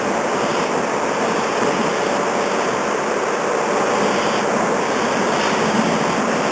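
Steady machinery noise of a robotic pick-and-place hot dog conveyor line running, with a faint steady hum. It cuts in abruptly just after the start.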